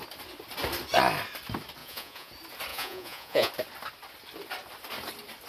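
A dove cooing: a few soft, low calls with falling pitch, one about a second in and another about three and a half seconds in.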